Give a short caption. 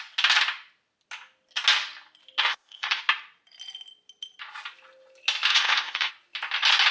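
Hazelnuts and cashew nuts poured from a glass jar onto a parchment-lined baking tray: a string of rattling pours, the last two the longest, after a few light clinks and knocks of the jar.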